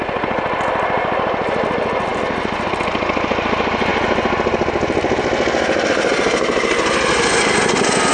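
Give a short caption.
Boeing Chinook HC6A's tandem rotors making heavy blade slap in a low, fast pass: a rapid, steady beat that grows louder as the helicopter closes in.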